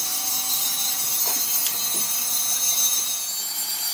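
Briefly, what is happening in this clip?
Electric power tools running in a workshop, in a string of short cut-together clips: a high motor whine that dips and recovers in pitch as the tool works.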